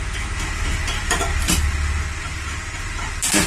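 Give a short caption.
Stick (MMA) welding arc from a Megatec mini inverter welder with a 3.2 mm electrode: a few sharp clicks.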